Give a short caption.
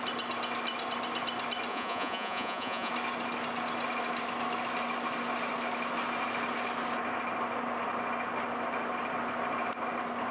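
Metal lathe running, turning the face of a dividing-head plate hub with a steady machine whine and hum. About 19½ s in the sound drops slightly and changes.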